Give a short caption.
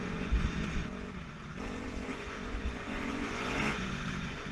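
Honda CRF250R dirt bike's single-cylinder four-stroke engine riding over rough grass track, its pitch rising and falling over and over with throttle and gear changes. Scattered knocks and rattles from the bike over bumps.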